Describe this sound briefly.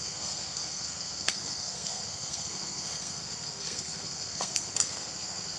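Steady high-pitched chorus of forest insects, unbroken throughout, over a low steady hum, with a few sharp isolated clicks.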